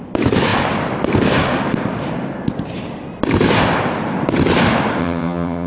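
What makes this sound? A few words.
fireworks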